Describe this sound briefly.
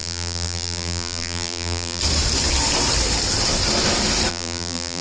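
Steady rushing noise of running water, with a low hum underneath.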